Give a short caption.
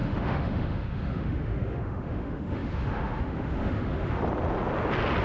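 Wind buffeting a selfie-stick action camera's microphone in paraglider flight.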